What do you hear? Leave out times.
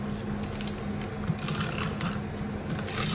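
Paper and chipboard pieces being handled and slid over a paper layout.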